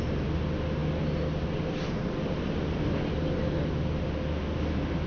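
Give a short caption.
Roosevelt Island aerial tram cabin pulling into its station, with a steady low hum from the cable and drive machinery and a thin constant whine above it.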